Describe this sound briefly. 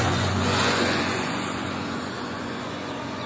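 A motorcycle passing on the road.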